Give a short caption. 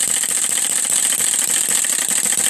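Miniature four-stroke internal combustion engine running steadily, a rapid, even train of firing beats and light mechanical clatter.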